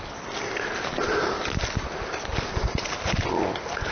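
Footsteps through woodland undergrowth, with leaves and branches rustling against the walker, and a handful of irregular thuds in the middle of the stretch.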